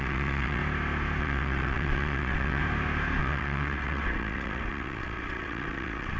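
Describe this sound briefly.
CFMOTO CForce 500S ATV's single-cylinder engine running while riding.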